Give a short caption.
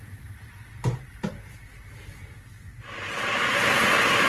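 Two light clicks.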